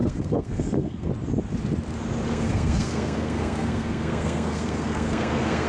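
Steady city-centre traffic noise: a constant low hum under a wash of street sound, with some wind on the microphone. A few short irregular sounds come in the first two seconds.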